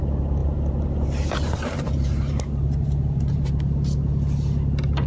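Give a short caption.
6.7-litre Cummins inline-six turbo-diesel idling, a steady low drone heard from inside the truck's cab, with a few light clicks.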